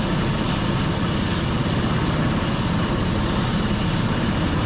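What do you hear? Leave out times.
Helicopter hovering for an antenna lift: its rotor and engine make a loud, steady drone with a thin high whine on top.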